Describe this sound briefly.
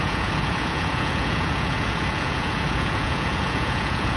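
A parked fire truck's diesel engine idling steadily, a constant even rumble with faint steady tones above it.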